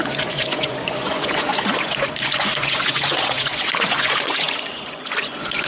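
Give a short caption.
Creek water trickling with small irregular splashes from a hooked trout being played at the surface and drawn to the net, over a faint steady hum.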